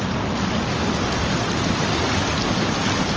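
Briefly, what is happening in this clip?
Shallow stream running steadily over rocks: an even rushing of water.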